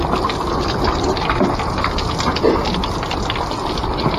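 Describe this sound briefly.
Spring water running through a plastic funnel into a plastic jug as it fills, with scattered knocks of the jugs and funnel being handled.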